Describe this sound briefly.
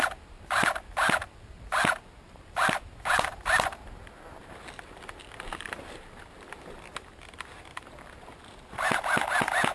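Airsoft MAC-10 submachine gun firing: a quick burst of about six shots.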